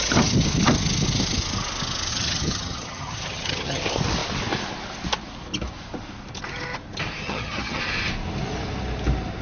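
Subaru Impreza S-GT's EJ20 turbocharged flat-four engine being cranked and started about six and a half seconds in, then idling. A warning chime beeps in short pulses near the end.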